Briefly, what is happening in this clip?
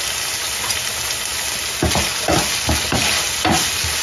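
Diced pancetta, onion, tomato and garlic sizzling steadily in olive oil in a nonstick frying pan.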